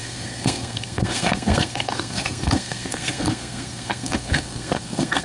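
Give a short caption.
Homemade slime squeezed and kneaded by hand close to the microphone, giving irregular sticky clicks and squelching pops.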